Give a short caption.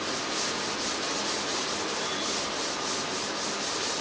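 Chalk being wiped off a green chalkboard.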